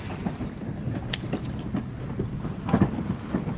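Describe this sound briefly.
Wind noise on a body-worn action camera's microphone, with scattered clicks and knocks from handling a baitcasting rod and reel through a cast and retrieve, over a steady low hum.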